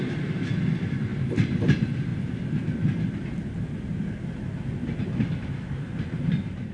Russia, Severodvinsk - passing train
проезд поезда Северодвинск - Ненокса.
Passing trains Severodvinsk - Nenoksa. Recorded on Zoom H4n.